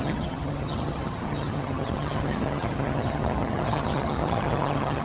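Outdoor town ambience: a steady low rumble with faint, short falling bird chirps recurring every second or so. A couple of sharp clicks come near the start.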